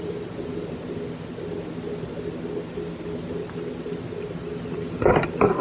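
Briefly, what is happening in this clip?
A faint, steady low hum.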